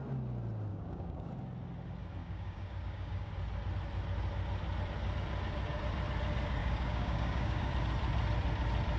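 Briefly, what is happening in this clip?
1964 MGB's 1.8-litre B-series four-cylinder engine with twin SU carburettors idling steadily, heard at the open engine bay.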